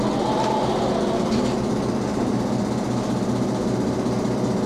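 A door clunks shut right at the start, followed by a steady low mechanical hum.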